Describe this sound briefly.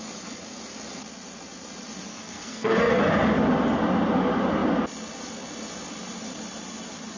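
MIG/MAG welding arc on steel sheet metal, a steady hiss laid down in several separate runs.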